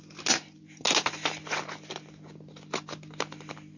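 Plastic LEGO train track pieces being handled and pressed against a baseplate: two sharp plastic clacks about half a second and a second in, then quieter scattered clicks and rustling.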